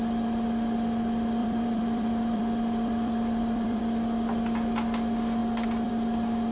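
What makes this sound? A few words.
hum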